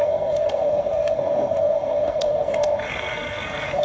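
Electric gear motors of a Huina toy RC excavator whining steadily as the boom lowers the bucket, with scattered light clicks. About three seconds in, the whine gets quieter and changes to a different, higher-edged tone as another motor takes over.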